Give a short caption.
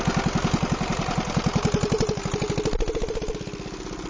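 Single-cylinder diesel engine of a shallow tube-well pump running with a fast, even chug.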